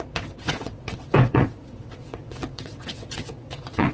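Tarot cards being shuffled and handled by hand: a run of soft papery clicks and riffles, with two louder snaps close together about one and a half seconds in.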